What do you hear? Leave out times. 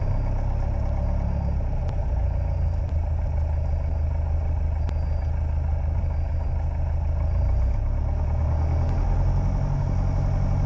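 Light aircraft's piston engine running at low ground power, heard inside the cockpit as a steady low drone with small shifts in pitch. A few faint sharp clicks come from the recorder's audio track.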